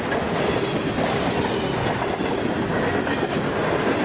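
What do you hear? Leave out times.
Freight cars of a long mixed train rolling past: tank cars, gondolas and covered hoppers. Their steel wheels make a steady rumble with rapid clicking over the rail joints.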